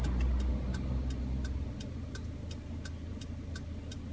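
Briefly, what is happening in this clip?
Inside a stationary car in traffic.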